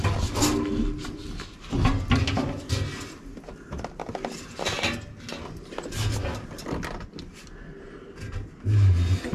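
Heat exchanger of a York furnace, sheet-metal panel and steel tubes, clanking and scraping against the cabinet as it is worked out by hand: irregular metal knocks and scrapes, with a dull thump just before the end.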